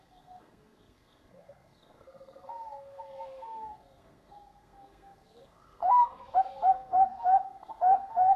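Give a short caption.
Zebra dove (perkutut) singing.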